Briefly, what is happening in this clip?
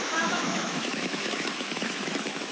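Floodwater flowing fast across a floor and around furniture: a steady, loud rush of water.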